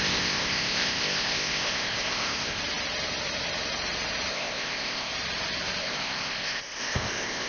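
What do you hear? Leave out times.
Band sawmill running as it cuts through a teak log: a steady loud sawing noise over a low machine hum.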